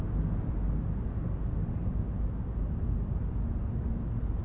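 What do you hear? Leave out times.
Wind rumbling on the microphone of a moving bicycle, over road traffic.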